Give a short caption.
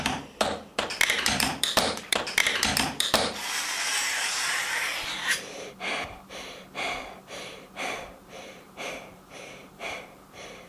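Tap shoes striking a hard floor in quick rhythmic runs of sharp taps.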